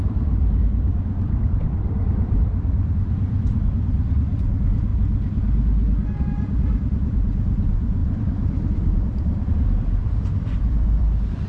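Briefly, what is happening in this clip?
A car doing a burnout.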